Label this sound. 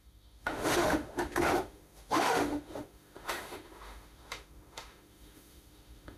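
staple gun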